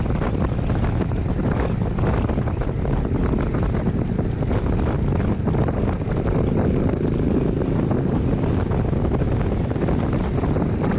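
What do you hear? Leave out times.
Loud, steady wind rumble buffeting a GoPro microphone on a moving Honda Forza 300 scooter, mixed with the scooter's running and road noise.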